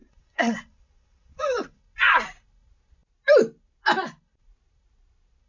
goblin fighting
Some fighting sounds (voicing) a goblin might make. Recorded on Zoom H2, only effect: raised voice by three semi-tones.
agression, attack, fight, gnome, goblin, gollum, imp, oof, whump